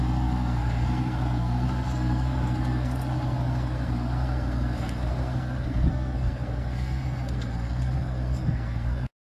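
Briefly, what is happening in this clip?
An engine running steadily at an even speed, with a deep, constant hum.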